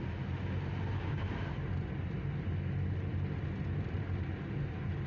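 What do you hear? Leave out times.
Car engine and road noise heard from inside the cabin while driving, a steady low rumble.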